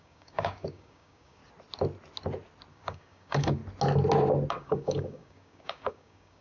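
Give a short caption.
Irregular clicks and knocks from screwdrivers working the screws of a Makita cordless reciprocating saw's plastic handle housing, and from tools and the saw being handled on a wooden workbench.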